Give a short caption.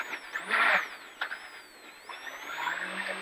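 VW Golf Mk2 rally car engine heard from inside the cabin: a steady high-rev note in fifth gear.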